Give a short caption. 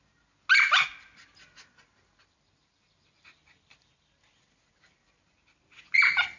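Shiba Inu barking for a landing net held above it.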